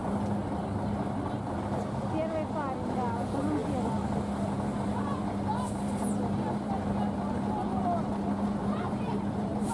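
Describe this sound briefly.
Large vehicle engines idling with a steady low hum, among them buses and a police truck, under street traffic noise.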